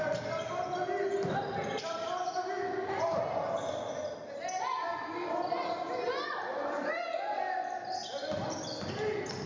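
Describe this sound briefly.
Basketball dribbled on a hardwood court during live play, with players' and coaches' voices calling out across a large gym.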